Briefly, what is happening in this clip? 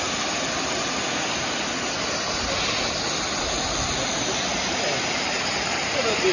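Steady rush of a tall waterfall, Rainbow Falls, pouring over a rock ledge onto rocks and into a pool.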